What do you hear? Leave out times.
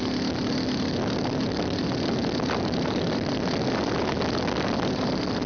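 Engine of a vehicle towing a sled, running steadily with its pitch shifting only slightly, over a rush of wind and travel noise.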